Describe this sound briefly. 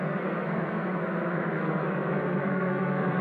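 A sustained cinematic sound-design drone with a deep low layer, swelling steadily louder throughout.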